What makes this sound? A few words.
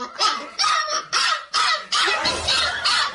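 puppy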